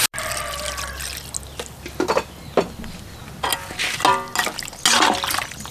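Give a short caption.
Pork pieces sizzling and hissing in a hot wok as liquid is added.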